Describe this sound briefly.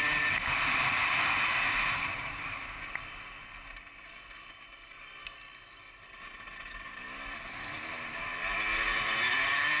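KTM 250 SX two-stroke dirt bike engine under way, its pitch rising and falling as the throttle is opened and rolled off.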